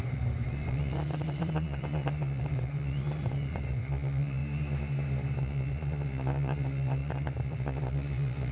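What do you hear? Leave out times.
Motors and propellers of a 450-size quadcopter running close to the camera, a loud steady drone whose pitch wavers up and down as the throttle changes.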